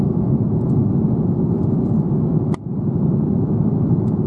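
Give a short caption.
Steady rushing cabin noise inside an Airbus A330-300 airliner.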